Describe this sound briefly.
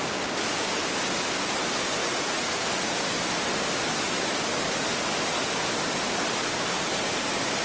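Nugget Falls, a large waterfall, pouring with a steady, loud rush of falling water.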